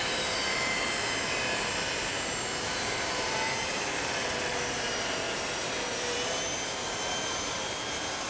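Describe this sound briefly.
Portable jobsite table saw running and ripping a bevel along the long edge of solid-wood boards: the steady whine of the blade mixed with the rasp of the cut.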